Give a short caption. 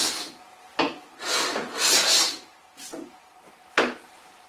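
Hand sanding a veneered oak panel with a sanding block.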